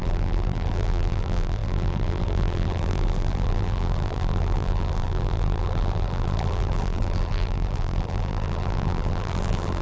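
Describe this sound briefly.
Double-decker bus running along a road, heard from on board: a steady low engine and road rumble.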